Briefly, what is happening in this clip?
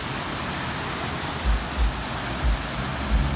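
Vehicles driving through a flooded road, their tyres throwing up spray: a steady rushing, with irregular low thumps.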